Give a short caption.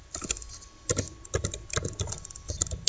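Typing on a computer keyboard.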